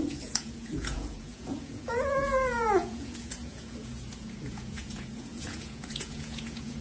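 A kitten meows once, about one and a half seconds in: a single call of about a second that rises briefly and then falls. The rest is near silence with a few faint small clicks.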